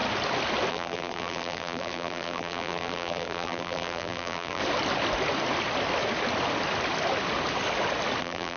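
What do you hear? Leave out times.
Shallow stream babbling and gurgling as water runs over a submerged stone beside a mossy rock: a steady, even rush of water.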